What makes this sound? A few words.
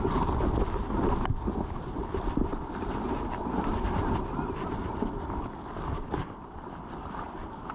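mountain bike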